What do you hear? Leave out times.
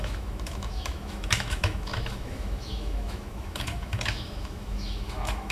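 Computer keyboard keys clicking in irregular runs of quick keystrokes, over a low steady hum.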